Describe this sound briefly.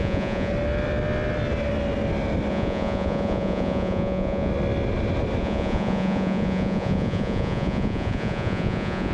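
Onboard motorcycle at speed with heavy wind rush on the microphone.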